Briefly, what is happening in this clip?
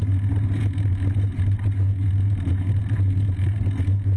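Steady, loud low rumble of wind and tyre vibration picked up by a bicycle-seat-mounted GoPro Hero 2 during a ride, unchanging throughout.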